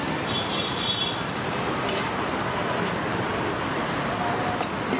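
Steady roadway traffic noise, with a couple of faint clinks of steel utensils and a brief high tone about a second in.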